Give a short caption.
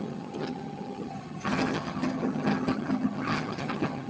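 Sany hydraulic excavator's diesel engine running steadily under load while its bucket scoops broken quarry rock and dumps it into a steel dump-truck body.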